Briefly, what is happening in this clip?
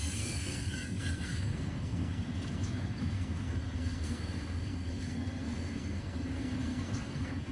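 Loaded coal hopper cars of a CSX freight train rolling past: a steady heavy rumble of steel wheels on rail.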